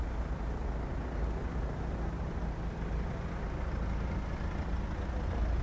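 Mercedes-Benz hearse's engine running as it creeps past at a procession's walking pace: a steady low rumble that grows slightly louder near the end as the car comes close.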